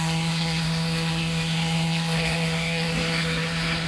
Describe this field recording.
cutting of an hedge close to the river side in the early afternoon, soundmap nrw - social ambiences and topographic field recordings